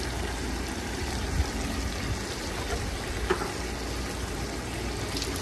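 Goat meat browning in masala in a large aluminium pot over a gas burner: a steady, even hiss with a low rumble under it and a couple of faint clicks.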